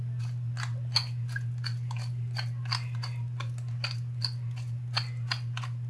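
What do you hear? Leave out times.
A steady low hum with many small, irregular clicks and ticks over it, and a few louder knocks.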